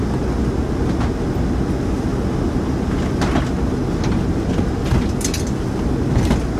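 Steady low mechanical rumble, with a few sharp clicks and knocks in the second half.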